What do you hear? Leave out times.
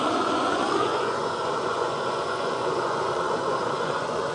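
A long-wand blowtorch flame rushing steadily as it scorches a chainsaw-carved wooden pumpkin to seal the wood and burn off fuzz.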